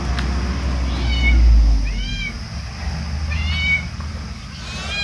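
Kitten meowing four times, short high-pitched meows that each rise and fall in pitch, spaced about a second apart, with a low rumble of camera handling underneath.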